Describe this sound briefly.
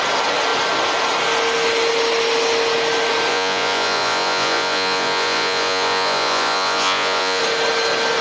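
Canister vacuum cleaner running steadily: a constant rushing hiss over a steady hum.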